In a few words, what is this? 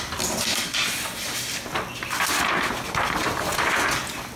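paper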